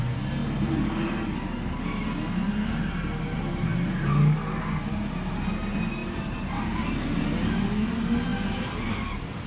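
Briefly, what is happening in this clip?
Loud film soundtrack playing in a 4DX cinema: a continuous deep rumble, like vehicles or engines.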